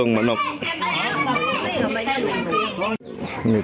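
Several voices talking over one another, some of them high-pitched, with no other sound standing out. The audio breaks off abruptly a little after three seconds in, and speech carries on after the break.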